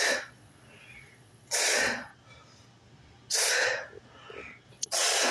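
A man breathing hard through his mouth in time with resistance-band side lateral raises: four short, sharp breaths about two seconds apart.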